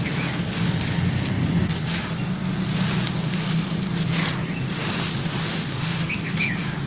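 Dry sand-cement powder crumbling and sifting through hands: a soft, gritty hiss with fine crackling that swells with each handful poured.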